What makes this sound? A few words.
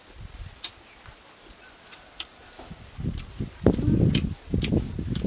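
chewing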